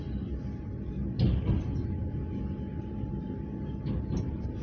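Steady low rumble of a moving passenger train heard from inside the carriage: wheels running on the track. A brief knock comes about one and a half seconds in, and after it a faint steady whine.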